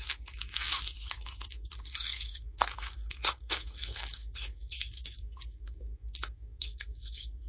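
Sticky crackling and small pops of a lump of yellow slime squeezed and kneaded between the fingers, faint, with the pops growing sparser in the second half.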